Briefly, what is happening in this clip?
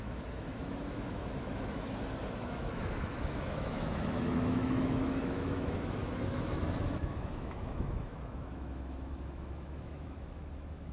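Road traffic at a junction: a cement mixer truck drives past close by.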